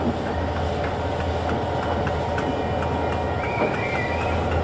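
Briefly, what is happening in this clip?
Diesel switching locomotive running with a steady low engine drone.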